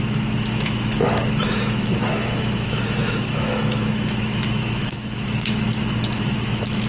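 Small clicks and snips of pliers cutting and peeling the thin silver shell of a weighted candlestick, with a sharper click near the end, over a steady low hum.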